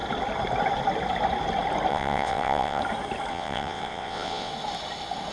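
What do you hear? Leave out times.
Muffled underwater rushing heard through a camera's waterproof housing, steady throughout.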